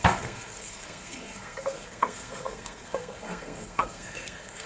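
Wooden spatula stirring sliced onions in oil in an aluminium pot, knocking and scraping against the metal, over a faint sizzle of the onions starting to fry. One sharp knock just after the start is the loudest sound, followed by several lighter clicks and scrapes.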